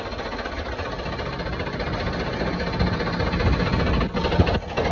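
Tractor engine running as the tractor drives along, heard up close from the seat and growing louder over the few seconds.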